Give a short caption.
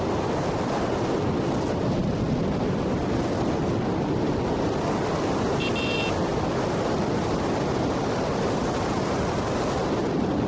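Steady rush of wind on the microphone of a moving motorcycle, with the motorcycle running at road speed underneath.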